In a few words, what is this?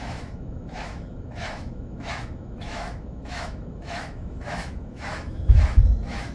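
dog brush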